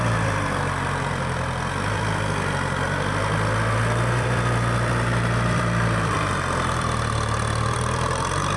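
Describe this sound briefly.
Kubota M6040 SU tractor's four-cylinder diesel engine running under load while tilling mud in a flooded rice paddy, its revs rising and falling again and again.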